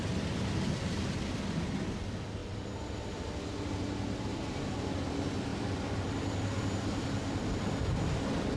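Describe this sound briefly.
Norfolk Southern diesel-electric freight locomotive passing close by, its engine a steady low drone over rolling wheel and rail noise.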